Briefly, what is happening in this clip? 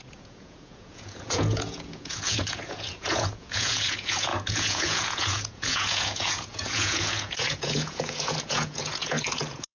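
Hand squeezing and kneading glossy slime packed with small beads: irregular wet squelches and crackles.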